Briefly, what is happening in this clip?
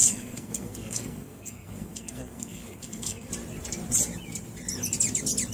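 Hummingbirds squabbling at a feeder: repeated bursts of high, squeaky chittering chase calls.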